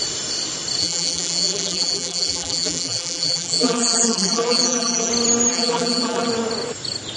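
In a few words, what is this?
cricket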